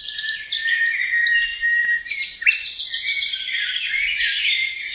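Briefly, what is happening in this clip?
Several songbirds singing over one another in a dense chorus of chirps and rapid trills.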